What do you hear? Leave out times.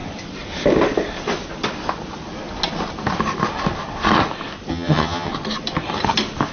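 Metal clinking, rattling and knocking as an aluminum car radiator and hand tools are handled on a workbench.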